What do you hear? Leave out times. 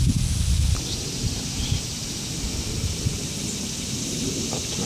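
Outdoor field ambience.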